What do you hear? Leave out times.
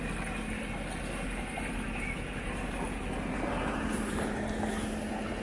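Narrowboat engine running steadily under way, with water washing along the hull.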